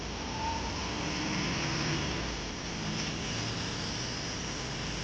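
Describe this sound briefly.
Bus engine running, heard from inside the passenger cabin as a steady rumble and hum.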